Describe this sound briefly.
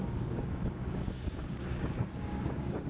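Vehicle engine and road noise at highway speed, a steady low drone, with wind buffeting the microphone.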